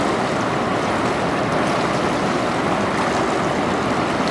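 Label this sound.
water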